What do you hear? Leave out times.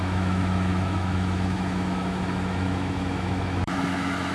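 Kubota DC70Plus rice combine harvester running steadily while it cuts and threshes rice: a constant engine drone with the hum of the working machinery.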